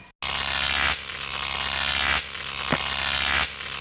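Loud electrical buzz: a steady low hum under a dense hiss, starting about half a second in and shifting in level in steps every second or so, with one sharp click about three seconds in.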